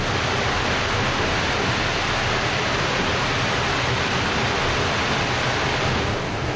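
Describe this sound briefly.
Steady rushing, hissing noise of a recirculating-water fish tank system, with water running through the tanks and plumbing.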